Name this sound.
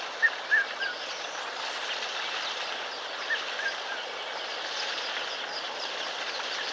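bird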